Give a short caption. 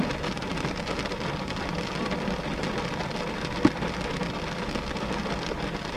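Rain falling on a glass window pane: a steady patter of many drops on the glass, with one sharper tap late on.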